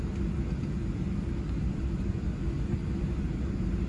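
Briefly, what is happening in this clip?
Boeing 737-700 with its CFM56 engines at taxi power, heard from inside the cabin.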